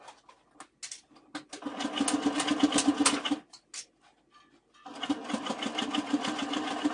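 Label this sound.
sewing machine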